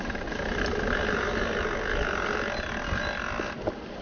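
Mountain bike rolling along a dirt trail: tyre rumble and wind on the microphone, with a steady buzz that cuts off suddenly near the end.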